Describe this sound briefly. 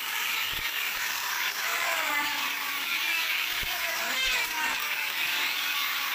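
Electric hand planer running with a high whine as its blades shave the face of a wooden board, the pitch dipping and recovering as it takes the cut.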